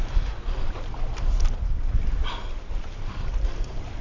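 Wind buffeting the camera microphone in a loud, steady low rumble over choppy water, with a few faint clicks and a brief hiss about halfway through.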